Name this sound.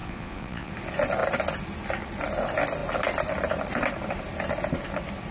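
cat toy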